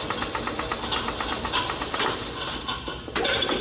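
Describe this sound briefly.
Mark 1848 hydraulic surface grinder started from its push-button panel.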